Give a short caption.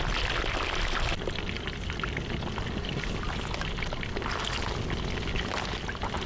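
Chickens deep-frying in a wok of hot oil.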